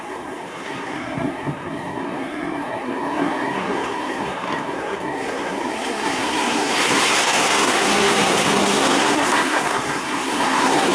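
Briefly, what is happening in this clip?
Sea surf washing against a stone seawall and its steps in a steady rushing wash.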